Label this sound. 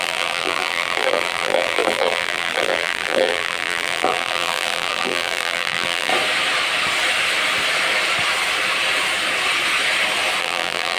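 frying food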